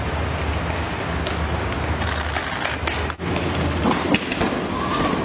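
Steady outdoor city street noise, a constant rumbling hum with faint scattered clicks, that drops out for an instant about three seconds in.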